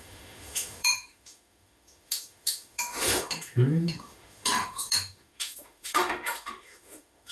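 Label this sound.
cutlery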